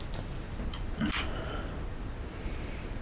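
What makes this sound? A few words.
computer mouse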